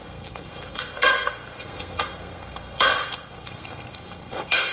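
Snap ring pliers clinking against a bearing circlip and the aluminum chain case: several sharp metallic clicks a second or so apart as the cheap pliers fail to pull the clip out.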